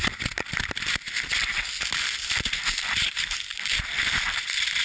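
Helmet-camera audio from inside a moving avalanche: a dense rushing hiss of churning snow, crowded with rapid irregular knocks and crackles as snow and ice strike the helmet and camera, over a low rumble.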